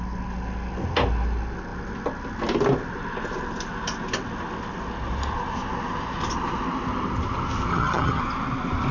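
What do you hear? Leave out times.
Scattered sharp knocks and clicks of fishing gear being handled on a boat, over a low rumble.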